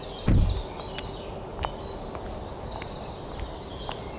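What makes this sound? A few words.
car door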